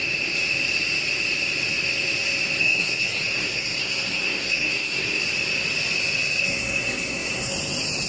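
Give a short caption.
Crows cawing a few times over a low rumble.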